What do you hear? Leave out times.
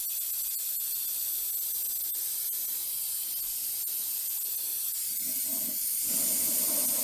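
Pressurised nitrogen venting from a refrigerant line set through the gauge manifold's low side and hose.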